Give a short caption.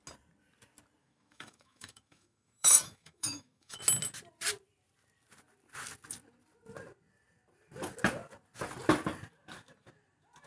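Metal hand tools clinking and clattering against each other and the scooter's engine parts, in scattered knocks with quiet gaps between.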